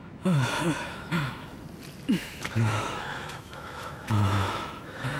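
A man sobbing and gasping in anguish: a string of short moans that fall in pitch, between ragged breaths. It is the weeping of remorse.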